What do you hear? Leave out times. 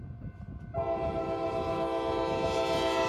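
Norfolk Southern diesel freight locomotives sound their air horn for a grade crossing. A faint short blast comes first.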